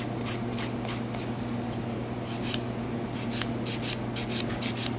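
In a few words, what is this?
nail file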